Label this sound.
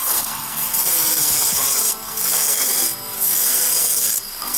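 angle grinder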